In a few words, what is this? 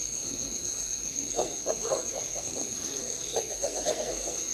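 pen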